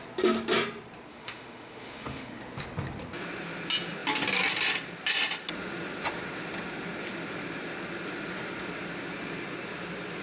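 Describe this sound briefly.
Stainless-steel kitchenware clanking and scraping while a perforated metal plate is set into a steel pot and water is ladled into a wide, shallow steel pan. Sharp metal clanks come at intervals over a steady hiss.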